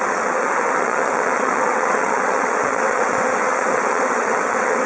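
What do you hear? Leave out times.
A swarm of Japanese honeybees flying en masse, a steady dense buzzing hum: the colony swarming out of its hive.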